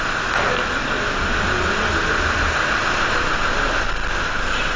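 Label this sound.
motor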